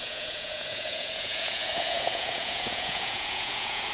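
Steady background hiss with no clear source, with a couple of faint short clicks partway through.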